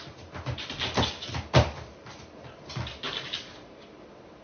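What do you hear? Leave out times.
Shiba Inu's paws and claws tapping and knocking on a plastic pet-toilet tray and pee pad as it circles and hops before pooping: scattered clicks with a few louder thumps.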